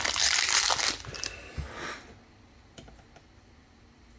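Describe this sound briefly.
Silver foil wrapper of a 2020-21 Impeccable trading-card pack crinkling as it is handled and torn open.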